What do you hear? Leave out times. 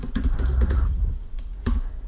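Computer keyboard being typed on, keys clicking at an irregular pace.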